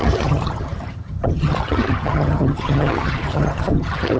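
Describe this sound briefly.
Canoe paddle strokes.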